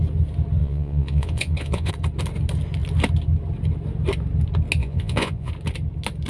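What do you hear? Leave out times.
Car engine idling as it warms up, a steady low hum, under close handling noises from a cardboard parcel being opened by hand: scraping, rustling, tearing and small clicks.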